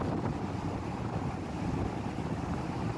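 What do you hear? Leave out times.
Gale-force wind buffeting the microphone in irregular gusts, over the steady rush of a rough sea, on the open deck of a ferry under way.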